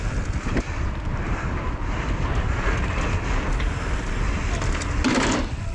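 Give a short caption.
Downhill mountain bike ridden at race speed over an urban course, heard from a camera on the bike or rider: a steady rumble of tyres and wind against the windscreened microphone, with many sharp knocks and rattles as the bike hits bumps, steps and landings.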